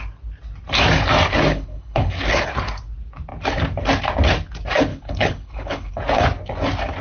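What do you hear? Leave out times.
A spatula stirring and folding thick slime with small beads mixed in, in a plastic bowl.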